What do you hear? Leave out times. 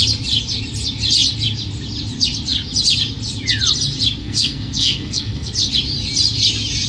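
Wild birds chirping quickly and continuously in a dense chorus.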